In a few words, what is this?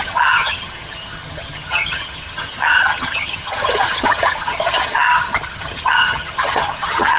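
dog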